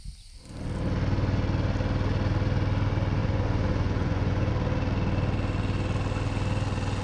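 Small boat's outboard motor running at a steady speed under way, a loud, even hum that starts abruptly about half a second in.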